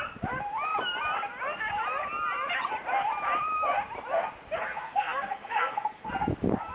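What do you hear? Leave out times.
Hunting hounds baying and yipping without a break, many calls overlapping.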